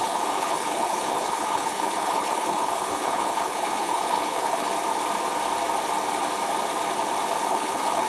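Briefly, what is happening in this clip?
Hoover Optima OPH714D washing machine taking in water through its inlet valve.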